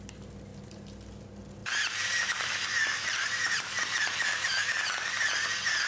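Electric salt grinder running over the chips, grinding pink salt crystals with a high whine that wavers slightly in pitch; it starts about two seconds in.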